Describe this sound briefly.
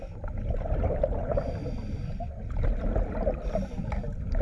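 A scuba diver breathing underwater through a regulator.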